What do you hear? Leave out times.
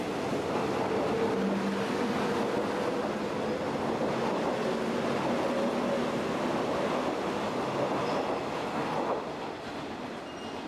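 Korail 311000-series Line 1 electric multiple unit pulling out of a station. Its inverter-driven traction motors give several whining tones that rise in pitch as it gathers speed, over the rumble and clatter of the wheels on the rails.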